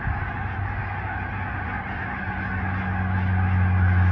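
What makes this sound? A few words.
geese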